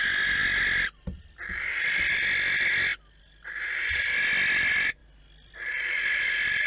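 Barn owl giving four long, harsh hissing calls, each about a second and a half, with short pauses between them.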